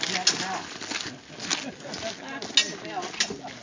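Bystanders talking indistinctly in the background, with light metallic clinks every half second or so.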